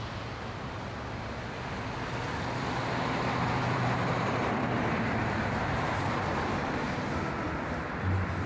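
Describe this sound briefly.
Road traffic noise.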